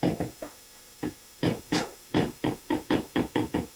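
Stylus writing on a tablet's glass screen: a quick, irregular run of about a dozen faint taps and clicks as the pen strikes and lifts, stopping shortly before the end.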